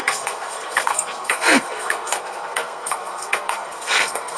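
Table-tennis ball clicking off the table and paddle in quick, irregular hits, about two a second. A dog gives a short bark at the start and a lower one about one and a half seconds in that falls in pitch.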